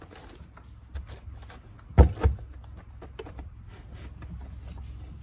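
Plastic side mirror assembly handled and turned over on a towel, with two dull knocks about two seconds in, then soft rubbing and light clicks as a microfiber cloth wipes the housing.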